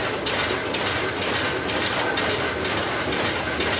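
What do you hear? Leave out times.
Power loom running at speed: a loud, steady, rapid mechanical clatter, one sharp stroke after another at an even beat as the loom weaves pick after pick.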